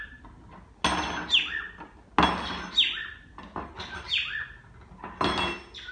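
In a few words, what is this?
spoon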